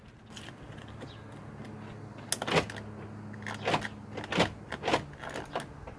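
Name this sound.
car door panel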